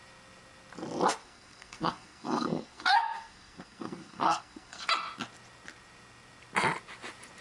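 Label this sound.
dog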